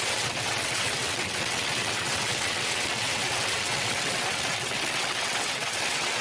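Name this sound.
sleet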